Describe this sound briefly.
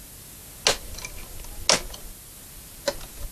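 Plastic clips of an Asus all-in-one computer's case snapping as the case is pried apart by hand: about seven sharp, irregularly spaced clicks, with faint plastic scraping between them.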